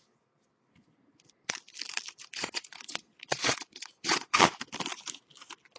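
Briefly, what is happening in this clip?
A foil pack of 2013-14 Panini Elite basketball cards being torn open and crinkled by hand.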